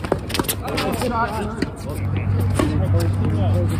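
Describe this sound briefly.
Tennis balls struck by rackets and bouncing on a hard court in a doubles rally.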